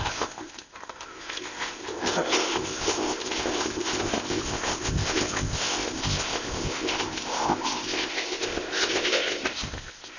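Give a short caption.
Dragon GTR v2 electric scooter riding over rough, uneven forest ground.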